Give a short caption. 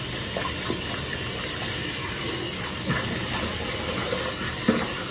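Bathroom tap running steadily into a sink, with a few faint splashes from hands in the water.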